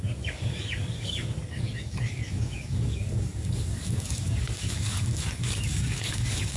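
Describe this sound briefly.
Birds calling with short high chirps scattered throughout, over a steady low rumble with a few sharp clicks.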